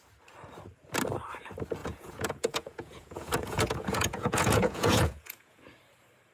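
Handling noise: a run of knocks and rattles as the phone and the Lego build are carried along. It stops suddenly about five seconds in.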